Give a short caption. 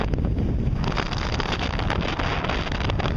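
Wind buffeting the microphone on the deck of a moving passenger ferry, over the steady noise of the boat and the water it crosses.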